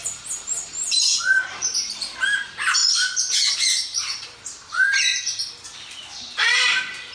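Pygmy marmosets giving short, high-pitched chirps and squeaks in quick clusters, with a louder call near the end.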